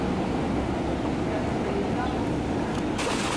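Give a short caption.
Volcanic hot springs and fumaroles bubbling and hissing with steam.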